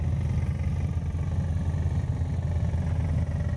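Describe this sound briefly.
An engine running steadily, a low drone with a fast, even pulse.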